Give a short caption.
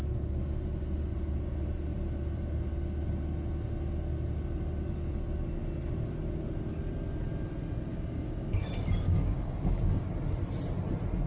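Steady low rumble of a car driving, heard from inside the cabin.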